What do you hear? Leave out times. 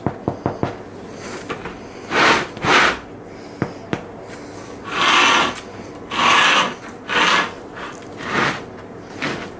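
Baking parchment rustling and crinkling as fresh loaves are handled out of cast-iron pots onto a wire cooling rack, in several stretches, with a few single knocks and a quick run of light taps.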